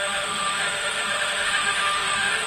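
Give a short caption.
Electric motors and propellers of a small FPV drone whining steadily in flight, heard from its onboard camera.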